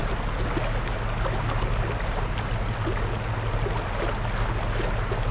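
Narrowboat's engine running steadily while cruising, a low hum, under a continuous rush and lap of water along the hull.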